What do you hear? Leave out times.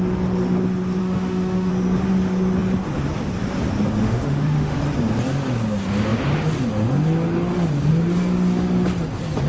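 Jet ski engine running under way, its note held steady for stretches and repeatedly dropping and climbing back as the throttle is eased and opened.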